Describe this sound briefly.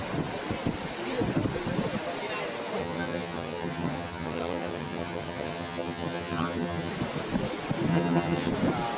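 Ocean surf breaking on a rocky shore, a steady wash of water, with wind blowing on the microphone and voices of people in the background.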